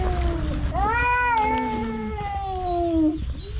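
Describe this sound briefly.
Stray cats meowing: a run of long, drawn-out meows that slide down in pitch, some of them overlapping.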